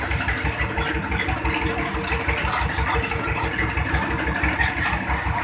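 Engine idling with a steady, rapid low throb.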